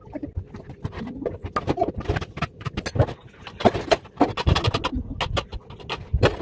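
Dishes being washed by hand in a stainless steel sink: irregular clinks and knocks as a plastic bowl, dishes and a spoon are handled against each other and the sink.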